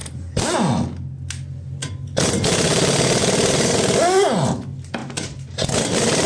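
Pneumatic impact wrench hammering on a car's wheel nuts to undo them. A short spin-up comes first, then a loud rattling burst about two seconds long that ends in a falling whine as the air motor winds down, and another burst starts near the end.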